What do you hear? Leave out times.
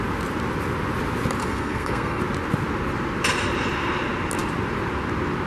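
Steady rushing background noise.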